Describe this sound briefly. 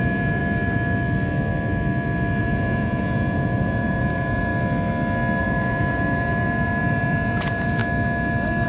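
Airbus A320 cabin noise during the climb after takeoff.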